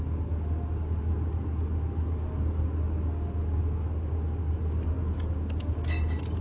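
Steady low rumble of a moving car heard from inside the cabin, road and engine noise, with a few light clicks about five to six seconds in.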